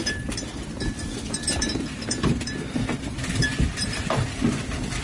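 Sheep shuffling and feeding in straw and hay, with rustling and scattered knocks and a short faint bleat about three and a half seconds in.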